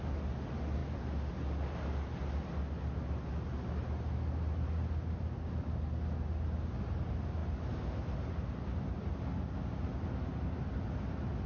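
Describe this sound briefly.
Tugboat's diesel engines working with a steady low drone under the rush of water churned between the tug and the container ship's hull, with wind buffeting the microphone.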